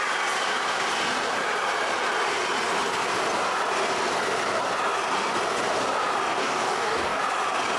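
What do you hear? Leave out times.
Intermodal freight train of container and tank-container flat wagons passing close by at speed: a loud, steady rush and rumble of wagon wheels on the rails, with repeated clicks from the wheels.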